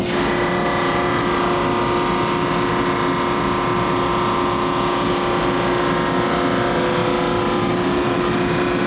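Drum sander running with an American holly board feeding under its sanding drum. It gives a steady hum, and just after the start a higher, rushing sanding sound joins it as the board goes under the drum.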